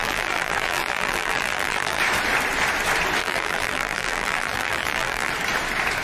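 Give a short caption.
Concert-hall audience applauding steadily after the orchestra finishes a piece: a dense, even clapping that holds at the same level throughout.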